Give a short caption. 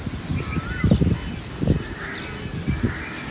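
Birds calling, crows cawing among them, over a steady high pulsing drone and frequent low thuds of wind buffeting the microphone.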